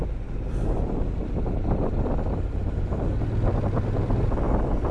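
Motorcycle running steadily along the road, its engine a low continuous hum under a rush of wind and road noise.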